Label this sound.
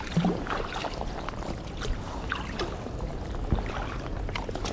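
kayak paddling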